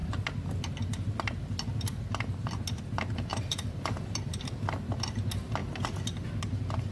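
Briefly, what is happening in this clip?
Repeated metallic clicks and clinks of a wrench working a threaded bearing puller on a scooter's aluminium gear case, over a steady low hum.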